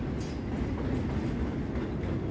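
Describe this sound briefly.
R62A subway trains on an elevated line. One pulls away with a rising motor whine while another rolls close past, its wheels clicking steadily over the rail joints.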